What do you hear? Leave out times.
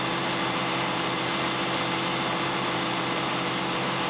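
Fire engine's engine running steadily at the fire scene, a constant drone with a low hum.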